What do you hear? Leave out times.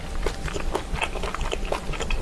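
Close-miked chewing of slices of spicy pressed chicken-feet terrine (dakbal pyeonyuk), a steady stream of small mouth clicks and bites.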